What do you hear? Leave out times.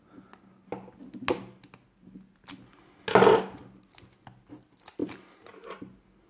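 Plastic wrapping on a paperback book being cut with scissors and a knife and pulled off, crinkling and rustling in irregular bursts.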